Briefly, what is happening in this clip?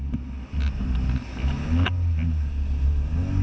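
Jet ski engine running at speed over rushing water, a steady low drone.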